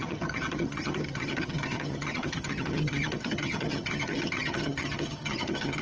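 Hydraulic floor jack being pumped to lift an SUV: a fast, dense run of mechanical clicks and knocks.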